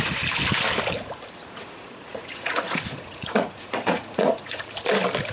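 Small homemade toy foil kayak towed fast across a pool, its hull swishing and spraying through the water for about a second and a half. Then a run of short splashes and knocks as it is pulled up and bumps against the stone edge, the loudest one near the end.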